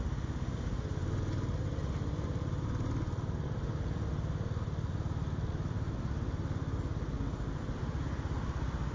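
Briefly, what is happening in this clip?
Royal Enfield Classic 350's single-cylinder engine running steadily while the motorcycle cruises, heard from the rider's seat.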